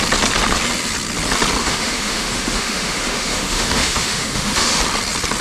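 Full-suspension mountain bike (Giant Reign 29er) rolling downhill on a dirt and root trail: a steady, uneven rumble of the tyres on the ground with the bike's rattle.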